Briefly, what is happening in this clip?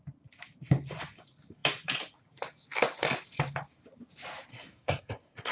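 A cardboard trading-card box being opened and its foil-wrapped card packs pulled out and stacked: repeated bouts of tearing, rustling and crinkling, with short pauses between them.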